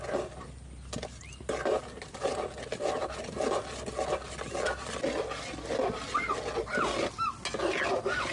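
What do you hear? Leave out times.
Metal spoon stirring and scraping in a cooking pot of curry, with frequent short clinks and scrapes.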